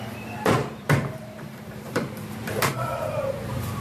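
Plastic wardrobe cabinet being knocked and clicked as its parts are fitted: about four sharp hard-plastic knocks, two close together in the first second and two more around two and three seconds in.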